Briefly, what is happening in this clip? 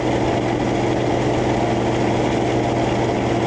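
1977 Gleaner M2 combine running while harvesting soybeans: a steady engine drone mixed with the noise of its header and threshing machinery.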